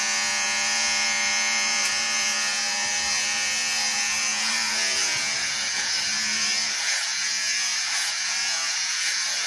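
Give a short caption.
Cordless electric hair clippers buzzing steadily as they cut hair close to the scalp. The tone wavers as the blades move through the hair.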